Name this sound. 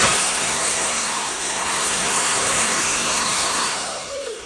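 vacuum cleaner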